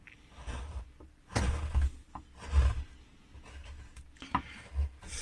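Hand-pushed No. 6 carving gouge paring linden (lime) wood, with several short scraping cuts.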